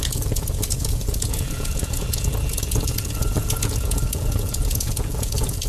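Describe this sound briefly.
Fire crackling: scattered sharp pops and snaps over a steady low rumble of background noise.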